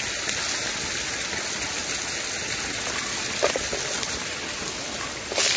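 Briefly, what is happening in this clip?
Frying in hot oil in an aluminium kadai over a wood fire.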